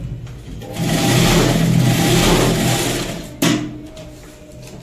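Industrial sewing machine running a stitch along a zipper for about two and a half seconds, starting about a second in, with a steady motor hum. It stops with one sharp clack near the end of the stitching.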